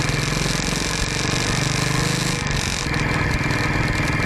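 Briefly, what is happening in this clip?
Motorcycle engine running steadily as the bike rides along the road.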